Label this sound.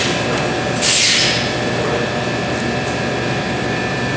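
scraper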